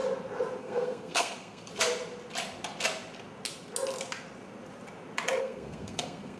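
Plastic toy car being handled and worked by hand: an irregular string of sharp clicks and rattles, some with short squeaky blips.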